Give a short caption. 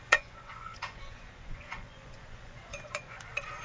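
A metal spoon and cup clinking against a stainless steel bowl: irregular light clinks and taps, some with a short metallic ring, as a cup of milk is handled and stirred.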